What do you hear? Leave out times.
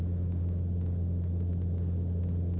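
Mooney M20C's four-cylinder Lycoming O-360 engine and propeller droning steadily in level cruise, heard inside the cabin: a low, even hum that does not change.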